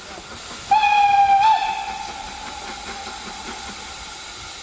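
Steam locomotive whistle: one short blast about a second in, stepping slightly up in pitch just before it stops, then dying away, over a steady hiss.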